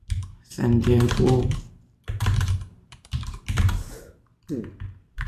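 Typing on a computer keyboard, a run of keystrokes, with short bursts of speech among them.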